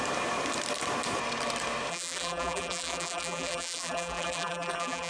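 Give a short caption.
Clear plastic film crinkling and rustling under gloved hands while dough is pressed and rolled flat beneath it with a rolling pin.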